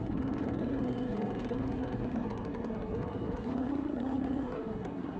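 KTM dirt bike's engine running steadily at low revs while riding slowly, with a brief small rise in revs about four seconds in.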